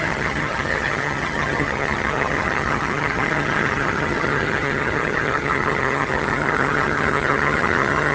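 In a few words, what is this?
diesel engine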